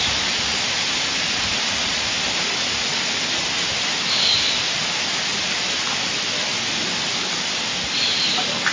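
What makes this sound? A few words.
outdoor ambience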